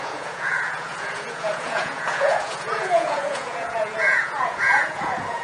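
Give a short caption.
Harsh bird calls repeated several times, some in quick pairs, over faint background voices.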